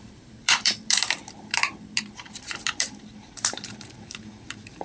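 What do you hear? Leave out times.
Irregular metallic clicks and clinks of a 10 mm wrench working bolts loose, with small metal parts being handled, in scattered quick strokes and short busy spells.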